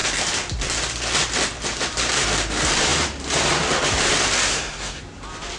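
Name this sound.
plastic bag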